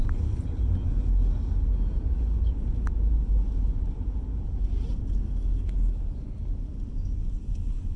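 Steady low rumble of a moving car's road and engine noise, which cuts off suddenly near the end.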